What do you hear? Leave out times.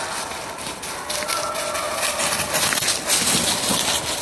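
Footsteps crunching through dry pine needles and brush, with irregular crackles of twigs and dry leaves.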